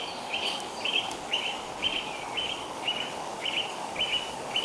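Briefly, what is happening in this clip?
Forest ambience.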